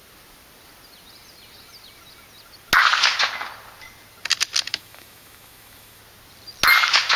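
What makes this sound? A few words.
rifle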